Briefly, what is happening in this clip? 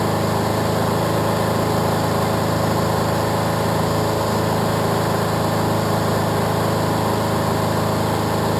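Engine and propeller of an SD-1 Minisport ultralight aircraft running at a steady drone, heard from inside the small cockpit.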